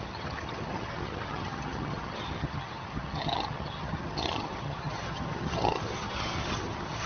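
A dog making a few short, soft sounds from about halfway through, over a steady hiss and a faint high whine.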